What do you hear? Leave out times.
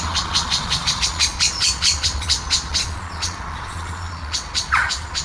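Garden birds singing: bursts of rapid high-pitched trills and chirps.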